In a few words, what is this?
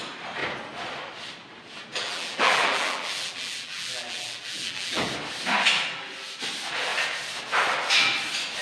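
scraping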